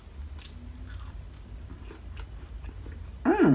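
A person chewing a mouthful of fried chicken nugget with the mouth closed: faint soft crunches and wet mouth clicks. Near the end comes a short hummed voice sound that falls in pitch.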